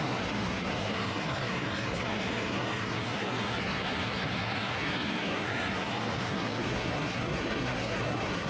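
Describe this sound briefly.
Very loud, steady rush of a large waterfall close by, a dense even wash of falling water.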